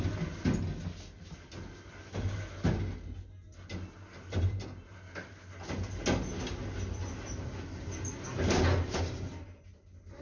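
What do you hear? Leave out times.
Lift car's automatic sliding doors closing, among repeated knocks and thumps.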